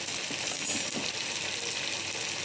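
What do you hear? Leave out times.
Potato samosa rolls deep-frying in hot oil in a pan.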